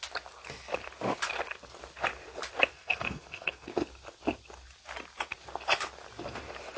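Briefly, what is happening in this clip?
A child chewing frog-shaped gummy candies: many short, irregular clicks of chewing.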